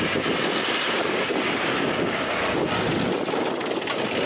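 Farm tractor running while it hauls a trolley loaded with sacks along the road, its engine noise mixed with wind buffeting the microphone. The noise is loud and steady throughout.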